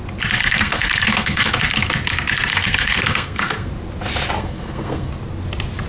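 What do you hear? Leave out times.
Typing on a computer keyboard: a few scattered key presses.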